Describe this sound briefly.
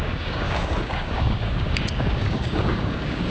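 Wind buffeting the microphone of a body-mounted action camera while cycling, a steady low rumble with the bicycle's tyres running over rough pavement. A few faint clicks and rattles come through.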